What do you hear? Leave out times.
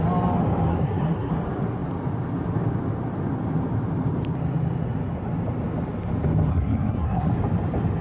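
Steady road and wind noise inside a car cabin at freeway speed: a low rumble from the tyres on the road.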